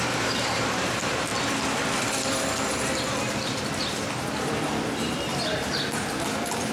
Santiago de Cuba, calle Alameda, near bus terminal